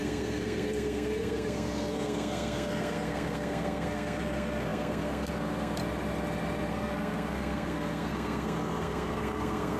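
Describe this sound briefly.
Asphalt paver's diesel engine and hydraulics running steadily while laying hot mix, a constant even hum.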